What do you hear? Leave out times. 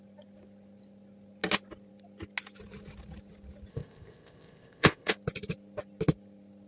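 Graphite pencil scratching on drawing paper in short strokes, with a few sharp clicks and knocks, over a faint steady hum.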